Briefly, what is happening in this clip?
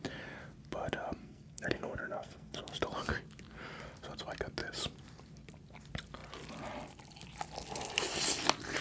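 Close-miked eating of a bacon cheeseburger: bites and wet chewing.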